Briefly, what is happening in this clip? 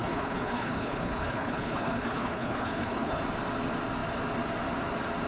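Kearney & Trecker milling machine running steadily, its carbide face mill taking a light skim cut of about five thousandths across a cast iron fixture plate to true it to the spindle.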